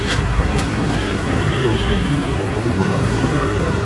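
Steady low rumble of background traffic, with two light clicks at the start.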